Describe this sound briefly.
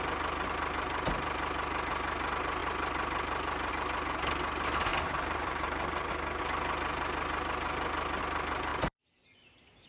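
Steady engine running.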